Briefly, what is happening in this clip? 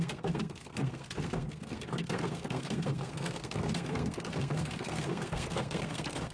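Hailstones pelting a car's roof and windshield, heard from inside the cabin.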